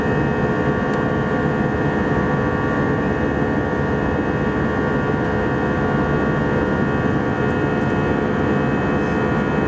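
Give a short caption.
Airbus A319 jet engine and airflow noise heard inside the cabin in flight: a steady, unchanging rush with several steady whining tones on top.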